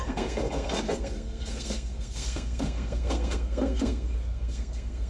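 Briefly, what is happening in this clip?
Steady low rumble with a few knocks and a ringing clink, as glass and ceramic ornaments are picked up and set down on a store shelf.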